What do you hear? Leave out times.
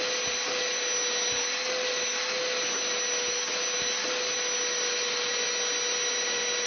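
Shop vac running steadily with a whine over the rush of air, drawing strong suction through a welded rectangular steel extraction spout on its hose.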